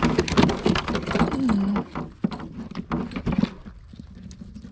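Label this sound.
kayak handling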